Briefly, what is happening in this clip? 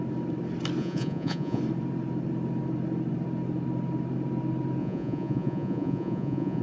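A steady low machine hum with a thin high tone above it, unchanging throughout, with a few brief clicks at intervals.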